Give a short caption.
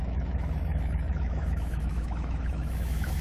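Steady low drone of an old boat motor running, with a few faint sharp clicks.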